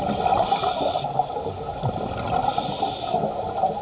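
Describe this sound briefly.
Underwater sound of scuba breathing through a regulator.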